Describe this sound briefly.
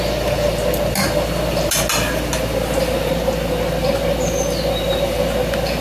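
A metal spoon clicking against a small porcelain bowl.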